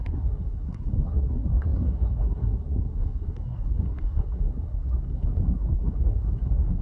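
Wind rumbling on the microphone: a low, uneven rumble with no steady pitch.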